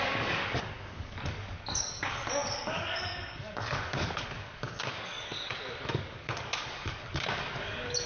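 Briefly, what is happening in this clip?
Ball hockey on a gym's hardwood floor: sticks clacking on the floor and striking the plastic ball in quick, irregular knocks, with players' shouts echoing around the hall several times.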